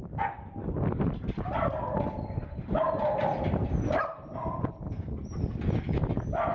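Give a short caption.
Several kennel dogs barking and yipping in repeated bouts, close up. Underneath, a dog jumping up against the wire-mesh kennel gate makes it rattle and clatter.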